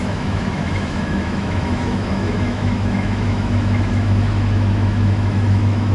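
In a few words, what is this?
machine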